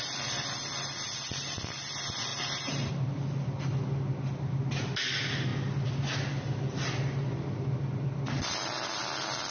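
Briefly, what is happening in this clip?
Electric arc welding on steel.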